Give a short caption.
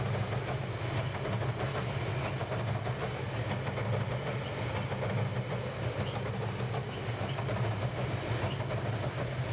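A long coal train of covered hopper wagons rolling over a bridge, wheels clacking over the rail joints, over a steady low diesel locomotive drone. The train has banking locomotives attached to help push it up the grade.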